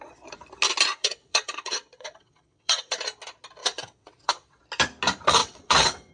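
Restaurant plates and bowls clinking and knocking as they are handled and set down among other dishes on a table. The sound comes in several groups of clinks with a brief silent pause before the middle, and the heaviest knocks come near the end.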